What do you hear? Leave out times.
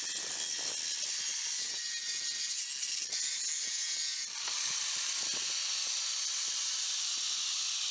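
Electric angle grinder cutting into a conch shell to make a conch horn, giving a steady high-pitched grinding noise.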